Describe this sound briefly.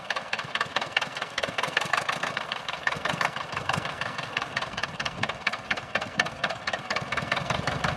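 1960s Steyr tractor's diesel engine running, with an even beat of firing strokes and diesel knock.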